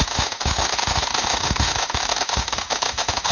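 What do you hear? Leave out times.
Consumer fireworks going off on the ground: a dense, unbroken stream of loud crackling bangs.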